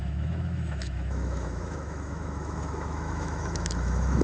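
Engine of a lifted, modified Jeep Cherokee running steadily at low revs as it crawls over a rutted dirt trail, growing a little louder near the end, with a few light clicks of stones or dirt under the tyres.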